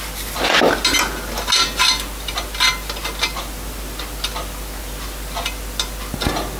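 Small metal boiler support bracket handled against a miniature steam locomotive's copper boiler barrel and frame while being test-fitted: light metallic clinks and taps, the loudest about a half and one and a half seconds in, then a few faint ticks.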